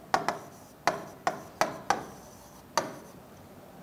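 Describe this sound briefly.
Stylus tip tapping and clicking on the glass of an interactive smartboard while writing.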